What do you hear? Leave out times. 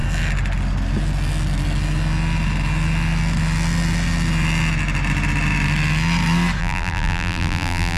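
Arctic Cat snowmobile engines running on a truck-bed deck, revving up and down in repeated swells as the sleds are maneuvered, over a steady low engine drone.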